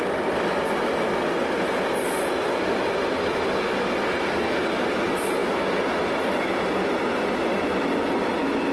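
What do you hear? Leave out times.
Loaded container and tank wagons of an intermodal freight train rolling past on the rails, a loud, steady rumble of wheels on track with a few brief high-pitched sounds.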